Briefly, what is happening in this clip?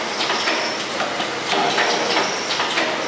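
Clothes-peg assembling machine running: its vibratory bowl feeders give a steady, dense rattle of plastic peg parts, with the pneumatic assembly station clacking and hissing in a repeating cycle.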